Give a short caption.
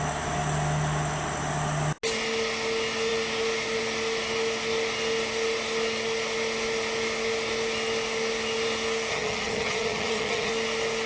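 Diesel-electric locomotive pulling a passenger train past.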